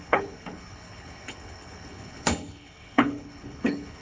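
A hand tool striking and prying at scrap stainless steel, giving a series of about six sharp metallic clanks at uneven intervals. Some ring briefly, and the loudest comes about halfway through.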